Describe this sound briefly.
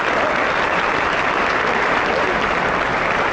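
A keynote audience applauding steadily.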